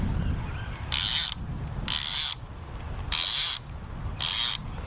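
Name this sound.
fishing reel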